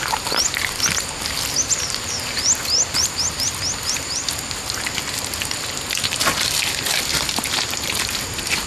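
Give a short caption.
Hands pressing and smoothing wet clay, with soft wet squelches and slaps.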